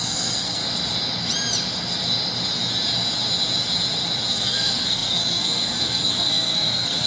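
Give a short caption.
Outdoor ambience: a steady high-pitched insect trill, with scattered short bird chirps and a low steady hum underneath.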